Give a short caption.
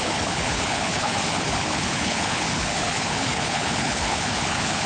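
Small waterfall running steadily over rocks: an even, continuous rush of falling water.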